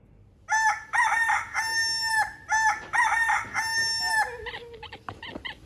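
A recorded rooster crow, played twice about two seconds apart. Each crow is a few short notes ending in one long held note. A short falling tone and a few clicks follow near the end.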